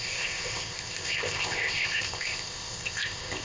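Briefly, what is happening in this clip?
A stream of water running into a small tarantula water dish held over a sink and splashing into the basin as the dish is rinsed out.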